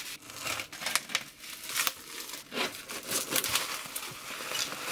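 Plastic parcel wrapping and packing tape crinkling as the parcel is pulled open, in irregular sharp crackles.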